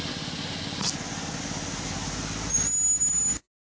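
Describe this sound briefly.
An engine running steadily with a fast low pulsing.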